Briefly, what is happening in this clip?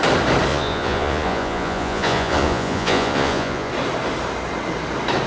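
R68 subway train running on the track, its wheels clicking rapidly over rail joints.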